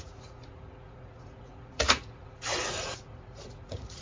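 Fabric scraps being handled: a sharp click about two seconds in, then a brief rustle lasting about half a second, with a few faint handling clicks around them.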